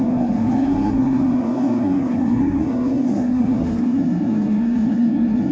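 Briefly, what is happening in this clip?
Sport motorcycle with an aftermarket exhaust under way.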